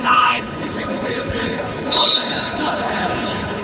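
Voices in a gymnasium during a wrestling takedown: a loud short shout right at the start over general chatter, and a brief high squeak about halfway through.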